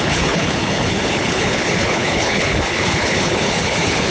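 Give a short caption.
Freight train's long rake of covered box wagons rolling steadily past, a continuous noise of wheels running on the rails.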